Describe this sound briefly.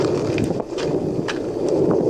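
Mount Etna erupting in a lava fountain.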